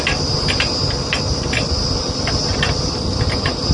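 Steady high-pitched insect trill, with scattered short sharp clicks over a low rumble.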